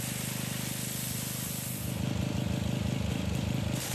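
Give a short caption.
Briggs & Stratton 190cc overhead-valve engine running a pressure washer, with the high-pressure water jet hissing as it sprays.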